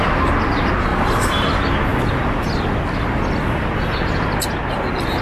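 Steady outdoor background noise with a low rumble, like distant city traffic, and a few faint short high ticks.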